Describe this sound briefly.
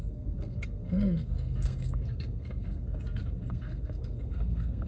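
Close-up mouth sounds of someone chewing a bite of salmon nigiri sushi: many small wet clicks and smacks over a low steady rumble.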